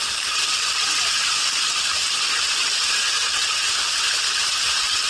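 Water running steadily down the entry of a water slide, an even, continuous hiss with no break.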